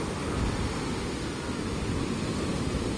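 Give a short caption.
Ocean waves breaking and washing up a sand beach: a steady rush of surf that swells a little as individual waves come in.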